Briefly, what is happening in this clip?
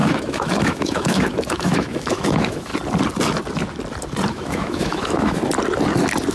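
Animals eating carrot pieces: dogs scrambling for dropped scraps in grass, with irregular crunching and clicking all through.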